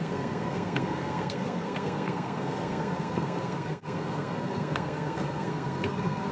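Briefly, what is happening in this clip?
Steady cabin drone of a car driving slowly on a snow-covered road, low engine and tyre noise with a few faint ticks. The sound cuts out for an instant late on.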